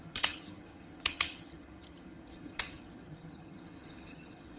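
25 mm screw cap rolled onto a bottle, twisted off by hand: sharp clicks as its seal breaks, a pair about a third of a second in, another pair at just over a second and a single click near three seconds.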